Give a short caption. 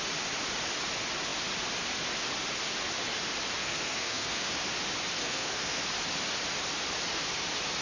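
Loud, steady rush of a mountain stream's whitewater tumbling over rocks, close to the microphone.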